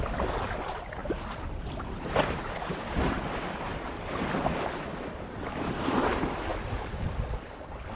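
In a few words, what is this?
bow wave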